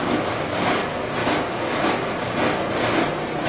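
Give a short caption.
Recording of car tyres running over bridge expansion joints, played back at half speed.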